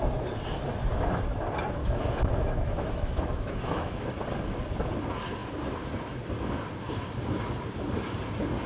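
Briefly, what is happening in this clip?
LMS Princess Coronation class 4-6-2 steam locomotive 6233 Duchess of Sutherland passing under steam, with the rhythmic clatter of wheels over the rails.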